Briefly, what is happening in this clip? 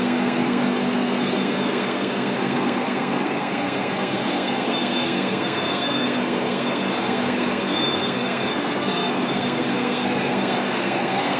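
Steady machine hum and air rush of a semiconductor fab cleanroom: air-handling fans and process equipment running continuously, a few steady hums and a thin high whine over an even whoosh of moving air.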